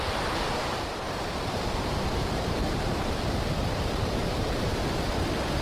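Falcon 9 rocket's nine Merlin first-stage engines at full thrust during liftoff, heard as a loud, steady rush of noise with no distinct tones.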